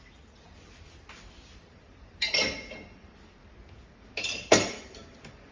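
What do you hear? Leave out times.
Glasses being set into a dishwasher's wire rack: a few sharp clinks and knocks of glass on the rack.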